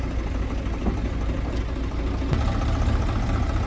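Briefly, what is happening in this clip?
Heavy diesel engine running continuously.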